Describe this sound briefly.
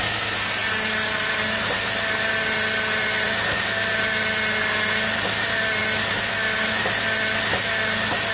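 Steady loud hiss with faint, slightly drifting whining tones from a Jeep Grand Cherokee WJ's running engine, heard from under the front end.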